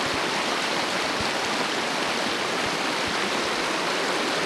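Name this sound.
stream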